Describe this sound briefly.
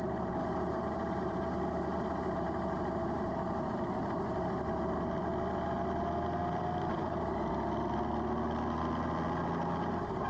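Honda Gold Wing DCT's flat-six engine running on the move.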